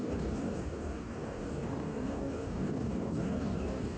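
Graphite pencil sketching on sketchbook paper: quiet scratching strokes over a steady low rumble.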